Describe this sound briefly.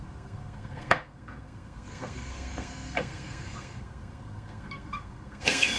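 Ryobi cordless drill/driver running in about six separate runs as it takes out the screws holding a chair seat. There are a few short spurts.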